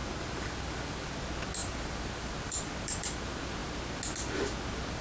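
Computer mouse button clicking: faint, scattered clicks starting about two seconds in, some in quick pairs.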